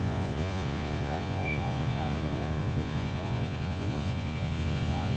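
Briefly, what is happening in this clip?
Busy city street traffic: a steady din of vehicles and people's voices, with vehicle horns honking now and then.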